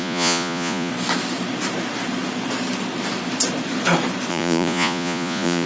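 Irregular short scuffs and swishes from shadow boxing: sneakers shuffling on carpet and quick body and arm movements, with the strokes coming more often in the second half. A steady low hum runs underneath.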